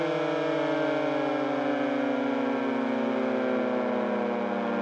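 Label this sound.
tornado siren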